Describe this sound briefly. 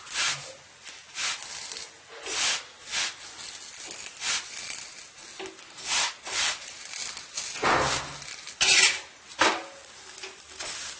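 Steel spatula scraping and tapping on a cast-iron tawa as a chapati is pressed and turned, with a steady sizzle of it cooking between the strokes.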